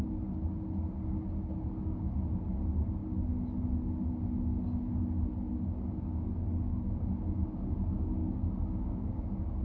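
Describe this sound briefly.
Steady low rumble of a car's tyres and drivetrain heard from inside the cabin while driving in city traffic, with a faint hum.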